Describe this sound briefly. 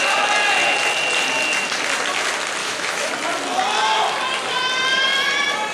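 Several men shouting calls and encouragement from the sidelines, their voices overlapping and some held long and high-pitched.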